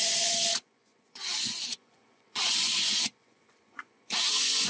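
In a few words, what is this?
cordless drill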